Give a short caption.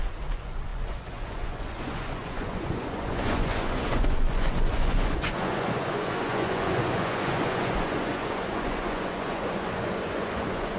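Water rushing and splashing along the hull of a catamaran sailing downwind.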